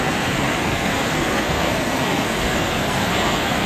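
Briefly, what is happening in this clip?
Hill-torrent floodwater in spate after heavy rain: a steady, unbroken rush of fast, churning muddy water spilling over a low crossing.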